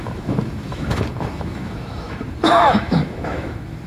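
A brief, loud throat clearing close to the microphone, about two and a half seconds in, over low room murmur.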